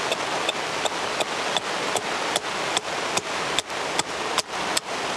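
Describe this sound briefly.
Small carving axe chopping down the side of an upright green-wood spoon blank on a chopping block.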